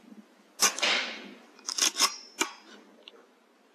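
A single shot from a Weihrauch HW100 .22 pre-charged air rifle, a sharp crack about a second in with a short noisy tail. About two seconds in comes a quick run of four clicks with a faint metallic ring, typical of the rifle's action being cycled to chamber the next pellet.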